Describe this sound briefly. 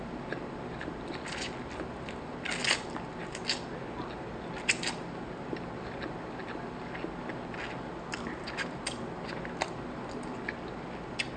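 Close-up eating of instant fried noodles: slurps as strands are sucked in, with chewing and short wet mouth clicks.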